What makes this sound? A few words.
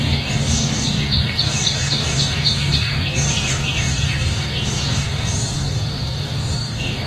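wild turkey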